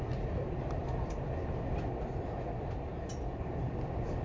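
Dubai Metro train running, heard from inside the carriage: a steady low rumble with a few light clicks.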